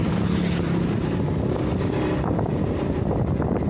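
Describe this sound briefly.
Wind buffeting the microphone over a motorbike's engine, heard while riding along a road.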